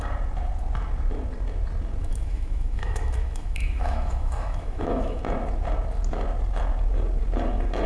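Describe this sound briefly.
Close-miked crunching of a slab of dry chalk being bitten and chewed: a constant run of crisp cracks and clicks.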